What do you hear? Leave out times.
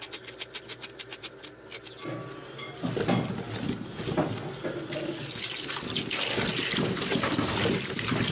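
Kitchen knife cutting the stems and scraping the spines off maxixe (West Indian gherkins) over a stainless steel sink.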